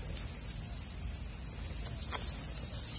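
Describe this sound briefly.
Steady, high-pitched insect chorus, a continuous shrill drone.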